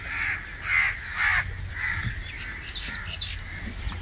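Crows cawing: several harsh caws in quick succession over the first two seconds, then fainter, scattered bird chirps.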